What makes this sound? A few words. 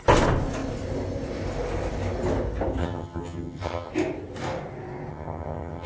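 elevator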